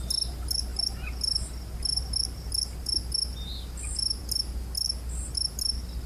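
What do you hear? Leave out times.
Cricket chirping steadily at dusk.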